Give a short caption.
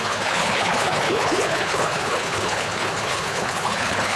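Waterfall pouring over a rock ledge.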